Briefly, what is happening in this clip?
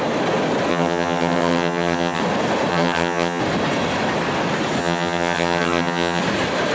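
Freight cars of a passing train (covered hoppers and tank cars) rolling by close up: a loud, steady rumble and clatter of steel wheels on the rails.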